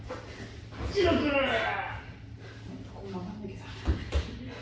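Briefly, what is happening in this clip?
Judo throw practice on tatami.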